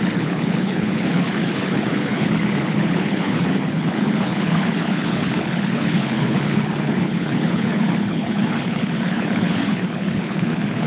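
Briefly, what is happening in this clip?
Several go-kart engines running together at racing speed, a steady, continuous buzz.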